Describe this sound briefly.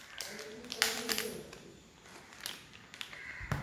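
Plastic paneer packet crinkling and rustling as it is opened and squeezed to push the paneer block out, with small clicks and taps on the wooden cutting board.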